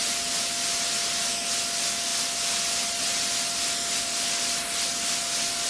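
Steady hiss with a faint constant tone running under it: background noise of the hall's recording or sound system. It cuts to total silence briefly near the end.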